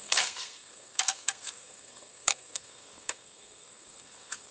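A Crosman 760 Pumpmaster multi-pump pellet rifle fires once, a single sharp shot about a third of a second in. Then a string of mechanical clicks follows as the bolt is pulled back, the clip advanced and the rifle pumped up for the next shot.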